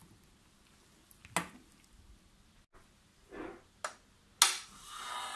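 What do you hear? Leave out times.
A Proofmaster S watch water-resistance tester.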